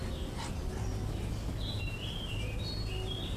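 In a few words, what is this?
bird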